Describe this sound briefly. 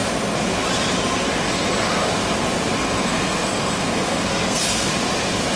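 CNC tube bending machine running through a bend cycle: a steady machine noise, with faint brief whines and several short hisses of air.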